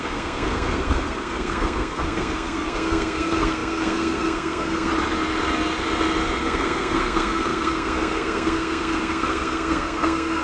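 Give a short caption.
Komatsu PC130-8 excavator's diesel engine and hydraulics running steadily as the bucket works in a ditch.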